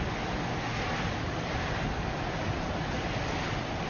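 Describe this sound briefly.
Storm wind at sea blowing hard across the microphone over heavy waves, a loud, steady rushing noise with a low rumble.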